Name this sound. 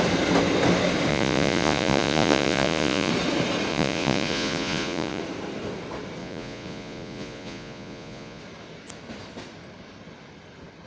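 electric locomotive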